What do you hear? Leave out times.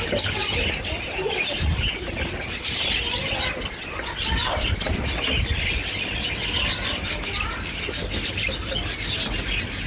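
Small aviary birds (finches and parakeets) chirping and twittering in a steady stream of quick, short, high calls.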